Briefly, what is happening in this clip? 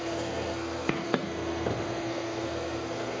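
Thickness planer running with a steady motor hum.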